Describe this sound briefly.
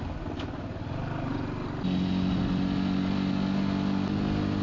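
Zontes G1 125's single-cylinder engine running as the motorcycle is ridden at steady engine speeds.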